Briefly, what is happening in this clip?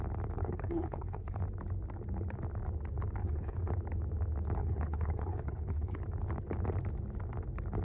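Inside the cabin of a car driving on a rough concrete road: steady low engine and road rumble with many small knocks and rattles.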